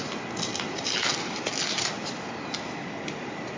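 Tear-away embroidery stabilizer being picked and torn off the back of the stitching, heard as a series of faint short paper rips and crinkles at irregular intervals.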